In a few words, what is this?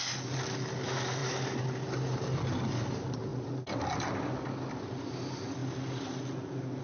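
skis on snow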